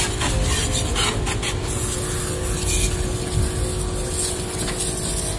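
Water jetting steadily from the spray-gun nozzle of a small electric bike-and-car washer pump onto a scooter's rear wheel and bodywork: a continuous hiss and splash, with a faint steady hum underneath.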